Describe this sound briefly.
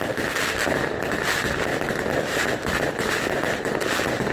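New Year fireworks going off in a dense, continuous barrage of rapid overlapping bangs, with no let-up.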